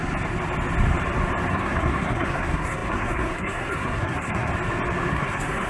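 Sydney Trains Tangara double-deck electric train passing close by: a steady din of wheels on rail and running gear, with a faint hum of the traction motors.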